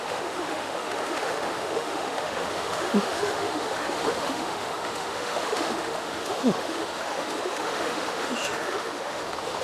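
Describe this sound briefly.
Shallow, fast mountain stream rushing steadily over a stony bed, running high after days of rain, with scattered small ticks and splashes.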